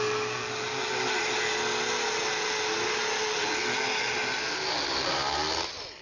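Motorized equine dental float running steadily in a horse's mouth with a high whine, grinding down the teeth; it stops just before the end. This is the smoothing of a minor dental overgrowth, taking down a tooth that sits out of line with the rest.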